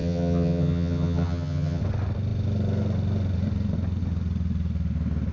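Motorcycle engine running at a steady, even pitch while riding at speed, heard from on the bike itself.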